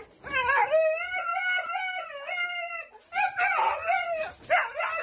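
A husky howling in wavering, drawn-out calls: one long howl of about two and a half seconds, then two shorter, rougher ones.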